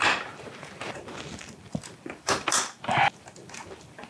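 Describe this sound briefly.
RAM modules being handled and pressed into the motherboard's memory slots: a handful of sharp plastic clicks and knocks at irregular intervals, with soft handling noise between them.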